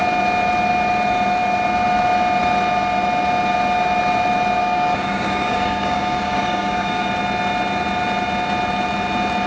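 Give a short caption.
Aircraft engines droning steadily in flight, heard from inside the cabin.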